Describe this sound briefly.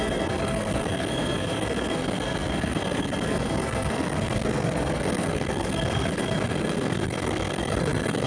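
Bell 412 helicopter heard from inside the cockpit in flight: the twin-turbine engines and rotor drive running loud and steady, with several steady high whining tones over the noise.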